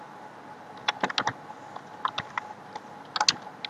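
Typing on a computer keyboard: quick keystrokes in several short runs, with pauses of about half a second to a second between them.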